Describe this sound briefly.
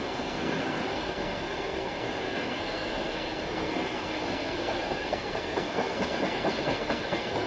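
A long rake of passenger coaches rolls past on the track, its wheels clattering over the rail joints, with a steady high-pitched ringing above the rumble.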